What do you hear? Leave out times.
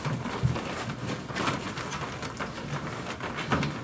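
Five-week-old Dogo Argentino puppies scuffling and playing in a whelping box: scrabbling paws and rustling shredded paper, with occasional faint puppy grunts.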